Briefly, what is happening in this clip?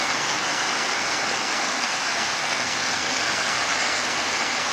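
Heavy downpour: dense rain falling steadily, with water streaming off the roof edge in a continuous rush.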